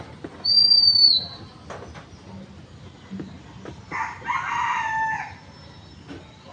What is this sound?
Sound effects > Animals
Magpie Bird sound
This is a magpie sound recorded with mobile.
magpie, bird, chirping